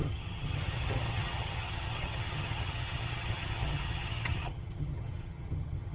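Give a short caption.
A long draw on a Digiflavor Drop RDA.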